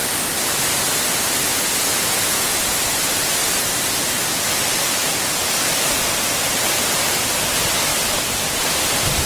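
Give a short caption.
A tall multi-strand waterfall falling onto rocks: a loud, steady, even rush of water, strongest in the hiss range, with no change.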